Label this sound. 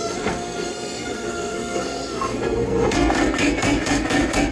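power hammer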